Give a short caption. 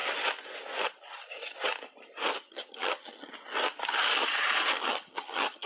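Close-miked crunching of refrozen purple crushed ice being bitten and chewed: dense crackling in three loud spells, with scattered sharp cracks between.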